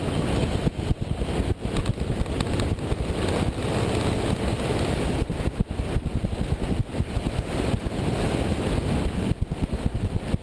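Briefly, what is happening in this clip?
Loud, constant wind buffeting on the microphone of a camera on a moving motorcycle, with the vehicle running underneath the noise.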